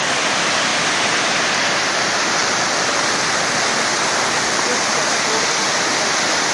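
Waterfall pouring down a rock face and over boulders: a steady, even rush of falling water.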